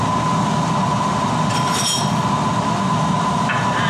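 Kitchen range hood exhaust fan running steadily, a low even noise with a thin steady whine, with a few light clinks of dishes, one of them ringing, near the middle.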